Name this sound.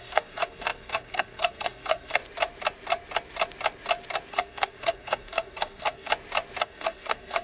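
ticking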